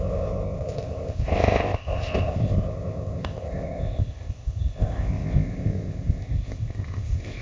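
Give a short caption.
Coyote growling low and almost continuously while guarding a stolen glove held in its mouth.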